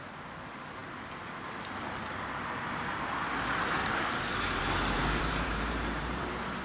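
A car passing by on the road: tyre and engine noise swells to a peak about four and a half seconds in, with a low rumble, then fades away.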